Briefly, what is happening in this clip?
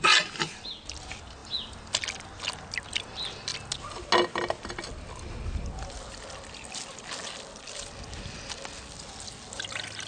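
Dandelion-flower infusion dripping and trickling through a metal sieve into a clay bowl as a cheesecloth bag of flowers is held and squeezed over it. A few sharp knocks come in between.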